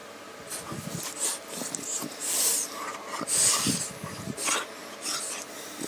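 French bulldog snorting and breathing noisily close up, with a few breathy huffs about a second apart around the middle.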